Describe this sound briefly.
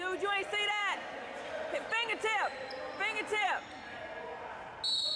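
A basketball being dribbled on a hardwood gym floor, with sneakers squeaking in several short bursts and voices from players and spectators, all echoing in a large gym.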